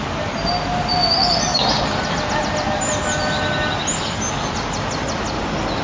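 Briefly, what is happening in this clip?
Outdoor ambience with small birds chirping.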